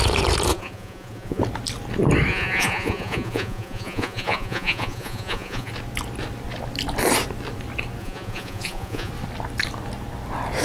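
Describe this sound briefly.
Close-miked chewing of mala soup noodles and bean sprouts, with many small wet, crunchy mouth clicks. A few longer airy mouth sounds break in.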